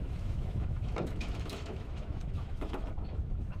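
Wind buffeting the microphone on an open boat at sea, a steady low rumble, with the sea washing against the hull. A few brief sharp knocks or splashes stand out at about one, one and a half, and three seconds in.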